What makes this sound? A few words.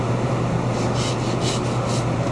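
bone saw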